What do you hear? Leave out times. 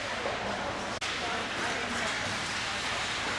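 Ice hockey game sound in an arena: a steady scrape of skates on the ice, with sharp clacks of sticks and puck against sticks and boards throughout, and players and spectators calling out now and then.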